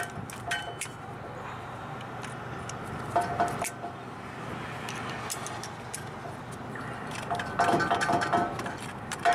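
Needle-nose pliers clicking and clinking against a Toyota 4Runner front brake caliper as the pad retaining pins and clip are worked out, small metal parts ringing briefly. The loudest stretch is a run of jangling metal clinks about seven and a half seconds in.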